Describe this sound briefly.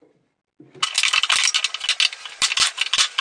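Wood chisel scraping along the edge of an old wooden frame.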